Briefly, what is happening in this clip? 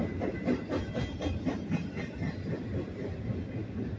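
Freight cars of a BNSF manifest train rolling past at close range.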